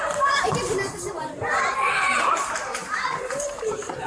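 Children's voices calling and shouting during play, several voices overlapping.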